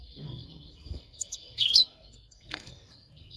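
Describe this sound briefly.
European goldfinches chirping: short high tweets scattered throughout.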